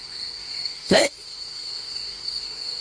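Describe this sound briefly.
Steady high chirring of insects in the brambles.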